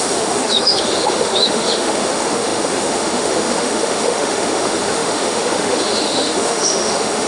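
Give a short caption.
Steady rushing noise.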